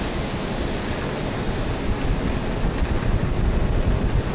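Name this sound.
rocket venting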